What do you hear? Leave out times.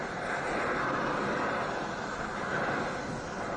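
Gas brazing torch burning with a steady hiss as its flame heats a cast iron exhaust manifold and melts brazing rod into the repair.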